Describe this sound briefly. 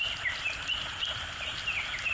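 Rice-paddy frog chorus.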